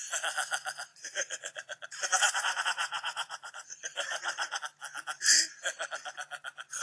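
A man laughing hard and long in runs of quick pulses, breaking off briefly several times to catch his breath.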